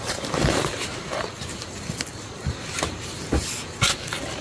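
A string of irregular knocks and scrapes, the loudest about four seconds in.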